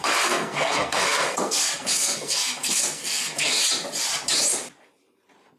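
Metal hand plane taking quick, heavy strokes along a pine board to thickness it, the blade shearing off thick shavings, about two strokes a second, stopping about four and a half seconds in.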